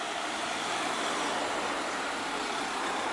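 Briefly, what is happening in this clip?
A motorhome drives past close by.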